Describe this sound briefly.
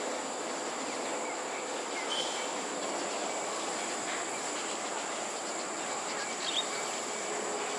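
Insects buzzing steadily at a high pitch.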